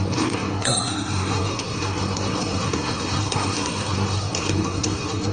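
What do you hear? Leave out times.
Soaked tamarind pulp being squeezed and pressed by hand through a stainless mesh strainer into a metal pot, a steady wet squishing and trickling of tamarind water over a low hum.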